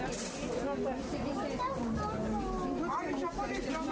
bratislava, market at zilinska street - market atmosphere VI